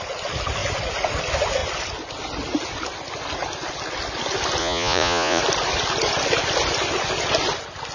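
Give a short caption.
Shallow river water rushing and splashing over and around rocks, a steady wash that changes abruptly in character several times.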